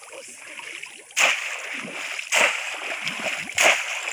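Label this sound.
water splash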